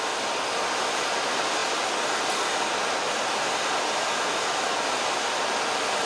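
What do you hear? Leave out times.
Steady rushing noise of blown air, like a ventilation or heater blower, with no pitch and no rhythm.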